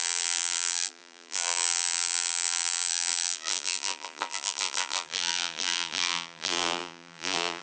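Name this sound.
power tools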